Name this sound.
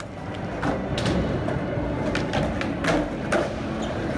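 skateboard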